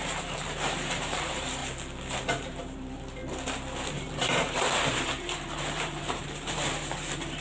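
Plastic courier mailer and clear plastic bag crinkling and rustling as they are pulled open by hand, with two louder rustles about halfway through.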